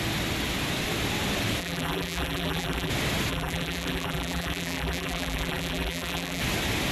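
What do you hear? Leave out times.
Steady, loud rush of water from Niagara's Horseshoe Falls, heard close to the base of the falls.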